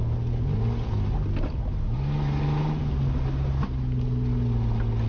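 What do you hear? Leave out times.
Mitsubishi Pajero's engine revving up and falling back repeatedly as it drives a muddy off-road forest track, heard from inside the cab, with a few sharp knocks from the vehicle over the ruts.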